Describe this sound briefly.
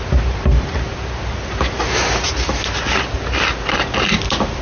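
Scattered light clicks and taps of things being handled.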